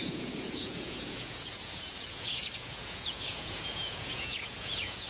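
Outdoor wildlife ambience: a steady, high insect hiss with scattered short bird chirps over a low rumble.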